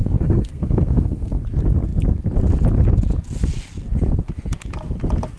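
Wind buffeting the camera microphone in uneven low rumbles, with a few light handling knocks as the camera is turned, and a short hiss about three and a half seconds in.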